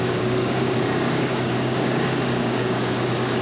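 BRP Ski-Doo Tundra 600 ACE LT snowmobile's four-stroke twin-cylinder engine running at a steady speed as the sled travels along the trail, with an even, unchanging engine note.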